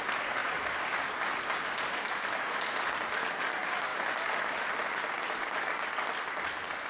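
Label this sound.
applause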